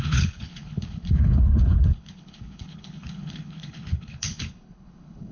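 Toy Amtrak train running on its plastic track, its motor and wheels rattling while a hand grabs it. The running stops suddenly about one and a half seconds in. Small clicks follow as the cars are handled, then a short rustle.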